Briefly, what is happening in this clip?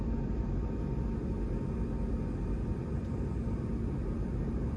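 Steady cabin noise inside an Airbus A320neo in flight: the deep, even rumble of the engines and rushing air, with a constant hum.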